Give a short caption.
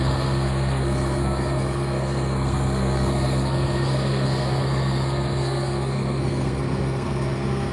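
Tractor engine running at a steady speed while driving a brush hog (rotary cutter) through grass, with an even, unchanging engine drone.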